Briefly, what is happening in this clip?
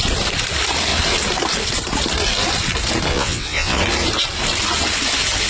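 Wind buffeting the microphone over the steady low rumble and water noise of a boat running on open sea.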